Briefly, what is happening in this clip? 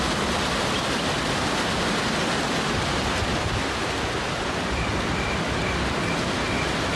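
Birds calling over a steady wash of surf and wind.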